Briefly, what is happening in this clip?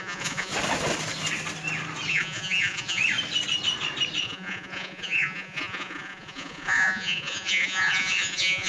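White high-flyer pigeons flapping their wings.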